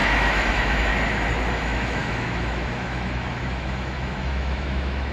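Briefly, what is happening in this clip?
VR InterCity double-deck passenger train moving away along the track after passing through, its running noise fading steadily.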